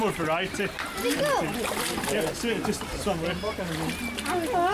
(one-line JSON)
{"title": "Hawick, Scottish Borders, UK - Electrofishing - Tweed Foundation", "date": "2013-06-16 13:20:00", "description": "Electrofishing demonstration. Tweed Foundation biologists Ron Campbell and Kenny Galt zap fish in the Dean Burn at Hawick Museum as part of a 'bioblitz' biological recording event. Electric zaps and children's excitement and chatter as the fish are netted, biologists' commentary. Zoom H4N.", "latitude": "55.42", "longitude": "-2.80", "altitude": "120", "timezone": "Europe/London"}